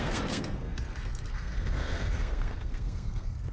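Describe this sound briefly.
Wind buffeting the microphone of a camera carried by a skier going downhill, with the scrape of skis on snow. Several sharp gusts hit.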